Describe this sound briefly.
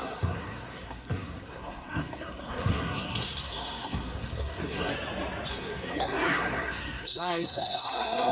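A basketball bouncing on a wooden gym floor in play, with short knocks throughout, among players' and onlookers' voices echoing in a large hall.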